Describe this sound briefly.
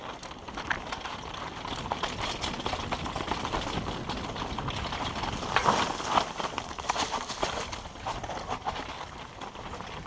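Mountain bike descending a loose rocky trail: continuous rattling and clattering of the bike and tyres over stones, with many sharp knocks over a low rumble.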